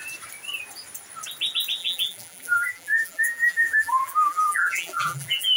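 White-rumped shama singing faintly. A quick run of about six short notes comes first, then a string of clear whistled notes, ending with a few higher rising notes.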